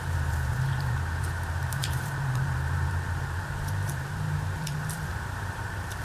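Hand pruning shears snipping through ginger stems and roots, a few short sharp clicks, over a steady low hum.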